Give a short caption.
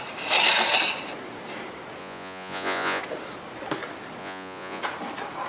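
Plastic piping bag crinkling and rustling in the hands as it is handled and squeezed. It comes in irregular bursts.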